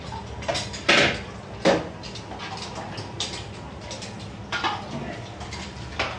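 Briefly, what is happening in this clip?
Large metal cooking pots and utensils clattering and knocking irregularly as they are handled on a gas stove.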